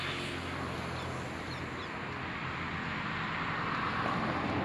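Steady outdoor traffic noise with a few faint bird chirps in the first couple of seconds.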